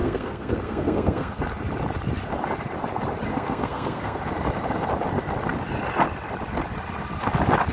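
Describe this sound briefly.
Riding a motor scooter.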